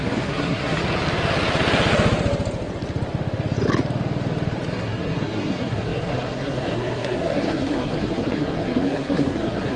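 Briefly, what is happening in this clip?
Road traffic.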